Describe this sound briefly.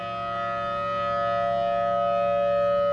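Federal Signal Thunderbolt 1000T rotating outdoor warning siren sounding its steady full-alert tone. It is a held chord of a few pitches that swells and fades as the horn turns.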